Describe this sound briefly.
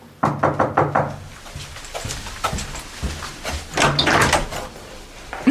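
Knuckles knocking on a wooden hotel room door.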